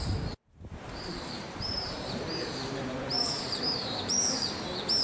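A small bird chirping over and over, short arched chirps about twice a second, louder from about three seconds in. The sound drops out briefly near the start.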